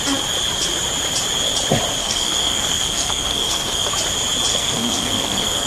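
Insects calling steadily: one high, even note, with a higher note pulsing about twice a second over it.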